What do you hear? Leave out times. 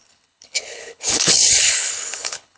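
Scattered clicks and rustles of plastic action figures and a toy ship being handled.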